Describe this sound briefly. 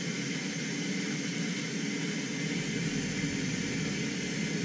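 Steady loud rush of air through a hyperbaric chamber's vents as the chamber is decompressed, the cabin fogging as the pressure drops.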